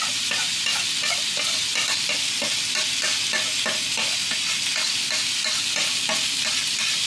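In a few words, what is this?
frying meat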